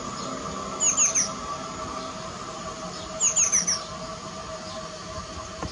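A small songbird chirping twice, each time a quick run of about four high, falling notes, about a second in and again about three and a half seconds in, over a steady low hum.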